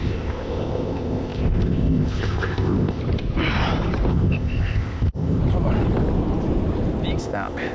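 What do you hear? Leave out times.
Wind buffeting the microphone in a steady low rumble, over choppy sea washing around a kayak.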